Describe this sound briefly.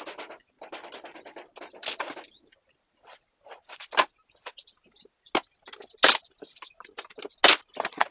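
Scattered light knocks, taps and short scrapes as shelf brackets are set down and shifted on a wooden plank panel.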